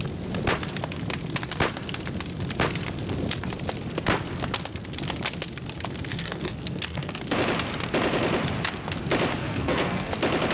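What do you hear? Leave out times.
An explosion.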